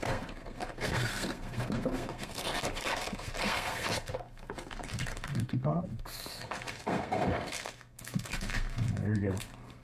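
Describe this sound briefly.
A cardboard box of 2022 Mosaic trading card packs being torn open and emptied by hand: packaging crinkling and tearing in irregular bursts.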